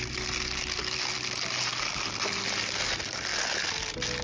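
Clear plastic packaging bag crinkling and rustling as it is handled and squeezed by hand.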